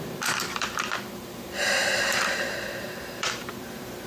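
Light clicks and taps of a makeup brush and eyeshadow palette being handled: a few in the first second and a sharper one about three and a half seconds in, with a short rustle around two seconds in.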